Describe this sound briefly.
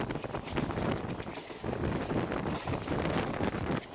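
Wind rushing against the microphone at an open train window, over the noise of the moving passenger train on the rails; loud and gusting throughout.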